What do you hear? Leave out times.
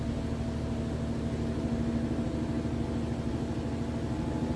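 Mercedes-Benz Citaro G articulated bus's OM 906 hLA six-cylinder diesel heard from inside the bus while driving, a steady engine hum.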